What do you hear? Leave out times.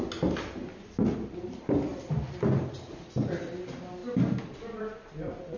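Footsteps going up a wooden staircase.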